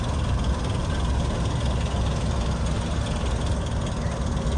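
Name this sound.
train horn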